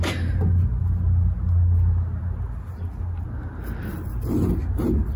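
Hand saw starting a cut in a wooden board: a single knock early, then two short, light saw strokes near the end as the kerf is begun, over a low steady hum.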